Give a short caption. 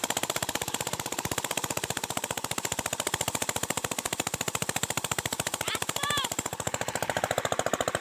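Single-cylinder Chinese diesel engine running just after starting, with a rapid, even chugging beat as it drives a water pump. Water gushes and splashes from the pump's outlet pipe.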